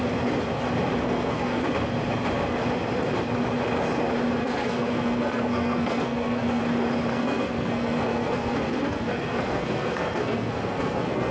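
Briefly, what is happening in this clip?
KiHa 120 diesel railcar running along the track, heard from the cab: steady engine and wheel noise with clickety-clack over the rail joints.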